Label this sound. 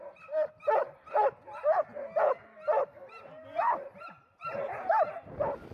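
dog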